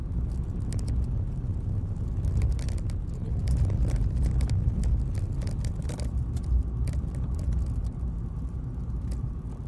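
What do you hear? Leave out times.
Steady low engine and road rumble heard inside the cabin of a moving vehicle.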